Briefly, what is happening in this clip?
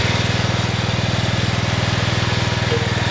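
Garden tractor's engine running steadily at a constant speed.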